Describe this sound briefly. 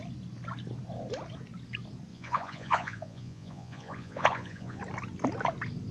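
Fish feeding at the surface of a pond.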